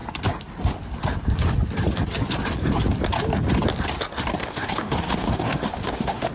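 Hooves of two horses walking on a gravel track, an irregular run of crunching hoofbeats.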